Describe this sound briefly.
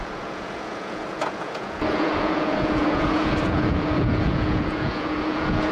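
Jet airliner engines: a steady drone with a held tone as a Japan Airlines Airbus A350 climbs away after takeoff.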